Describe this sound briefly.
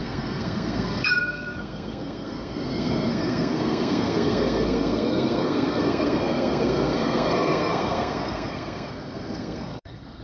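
Alstom Citadis trams running on street track: a low rumble of wheels on the rails and the running gear.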